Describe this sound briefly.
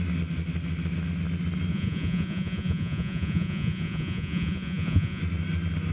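Multirotor drone's motors and propellers running steadily in flight, heard from its onboard camera: a loud, steady low hum with a higher whine above it that wavers slightly in pitch.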